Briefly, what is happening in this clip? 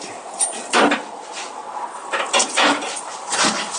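Scattered clicks, light clinks and plastic rustling as the strap clamp on a dust collector's upper filter bag is worked loose by hand.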